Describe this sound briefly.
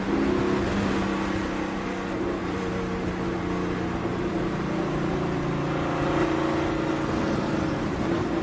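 NASCAR stock car's V8 engine heard from inside the cockpit, running hard at speed around an oval.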